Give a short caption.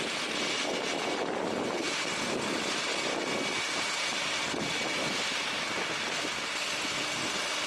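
International DT466 inline-six turbo diesel engine of a bucket truck running, with a steady high whine over the engine noise.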